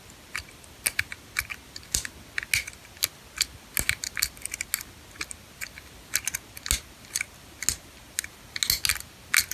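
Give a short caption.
Small, sharp metallic clicks and ticks at irregular intervals from a pick wire lifting the levers of an Abus 425/45 four-lever padlock, held under moderate tension by a turning tool.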